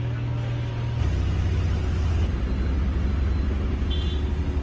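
City bus engine running, heard from inside the bus as a steady low hum with a fast low pulse. A short high-pitched tone comes about four seconds in.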